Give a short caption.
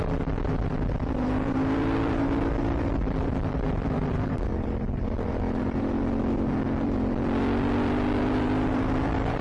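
A vehicle engine running under way, its pitch rising and falling with the throttle, under a loud rushing noise.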